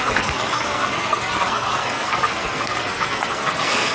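Pouring rain: a steady hiss with scattered drops tapping now and then.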